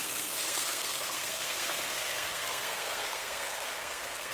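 Broth poured into a hot kazan of fried onions and paprika spice to deglaze it, giving a loud rushing hiss that starts abruptly and slowly eases. There is a brief knock near the end.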